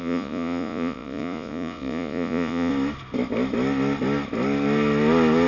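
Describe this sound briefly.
2014 KTM 250 XC-W two-stroke dirt bike engine pulling away and revving up and down with the throttle along a trail, its pitch rising and falling.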